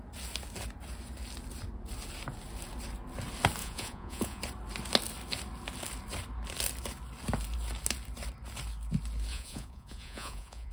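Wet icy slime being squeezed and stretched by hand, giving many small irregular crackles and sizzling pops.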